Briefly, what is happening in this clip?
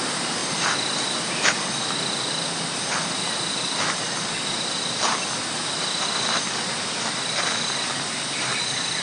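Insects calling in a rainforest: a high chirp that pulses on and off in a steady, regular rhythm.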